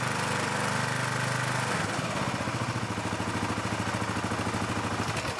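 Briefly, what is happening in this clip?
Kawasaki KLR650 single-cylinder four-stroke engine running at a raised speed during a charging-voltage test.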